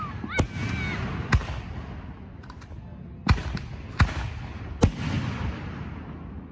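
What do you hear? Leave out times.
Aerial fireworks shells bursting overhead.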